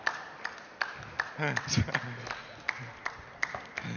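A few scattered hand claps, irregular, about two or three a second, with a faint voice under them about halfway through.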